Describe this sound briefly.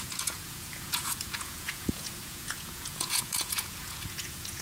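A cat crunching dry kibble from a stainless steel bowl, in irregular bouts of quick crisp crunches with short pauses between.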